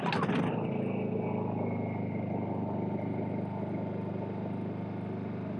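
Honda 2000 portable inverter generator, a small single-cylinder four-stroke, starting up with a sudden burst and then running at a steady, even drone.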